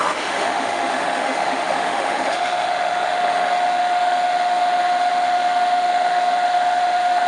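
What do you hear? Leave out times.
Bolt-making machinery in sequence.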